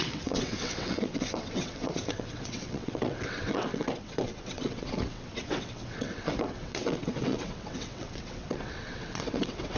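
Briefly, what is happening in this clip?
Small sharp clicks, snaps and scrapes of hard plastic as the locking tabs of a GM PCM connector's gray cover are squeezed and pried.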